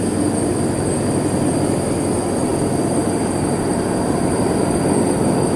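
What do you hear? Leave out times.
Distant diesel locomotive engine running as the train approaches, a steady rumble that grows gradually louder.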